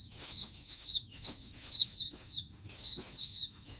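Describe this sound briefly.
A crowded cage of white-eyes chirping and singing all at once: a loud, unbroken chorus of high, quick, overlapping twittering phrases.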